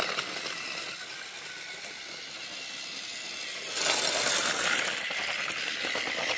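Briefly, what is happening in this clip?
A small motor running with a steady whine.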